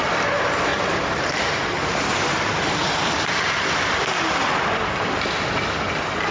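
Youth ice hockey play: skate blades scraping and carving on the ice, with a few sharp clacks of sticks and puck.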